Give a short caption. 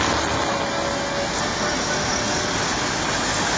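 Street traffic noise with a tram in the mix, a steady rumble of vehicles.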